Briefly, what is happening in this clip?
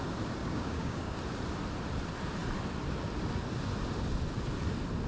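Ocean surf breaking and washing over a rocky shore: a steady, even rush of waves.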